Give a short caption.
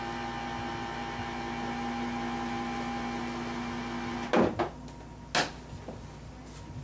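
3M ESPE Pentamix electric mixing unit running with a steady motor hum as it mixes and dispenses polyether impression material.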